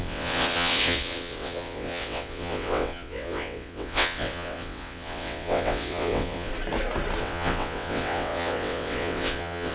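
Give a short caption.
A cardboard shipping case being opened and unpacked.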